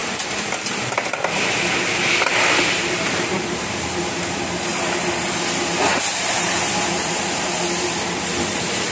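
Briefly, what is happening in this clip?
Broken-glass sorting machine running: a steady hiss over a low motor hum, with a few sharp clicks and clatters now and then.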